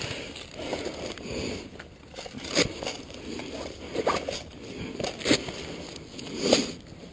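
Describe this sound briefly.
Footsteps of a person walking on a dirt trail strewn with dry leaves, with clothing and gear rustling between the steps.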